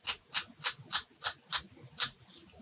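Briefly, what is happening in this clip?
The Oris Aquis Monkey King's dive bezel with its ceramic insert being turned by hand and clicking.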